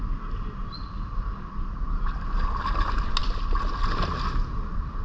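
A hooked bass being fought on a rod beside a kayak: a steady low rumble of wind and water, with a louder spell of splashing and clicks from about two to four seconds in, one sharp click near the middle of it.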